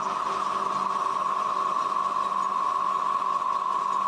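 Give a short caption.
Plastic rope factory machinery running steadily with a constant high whine.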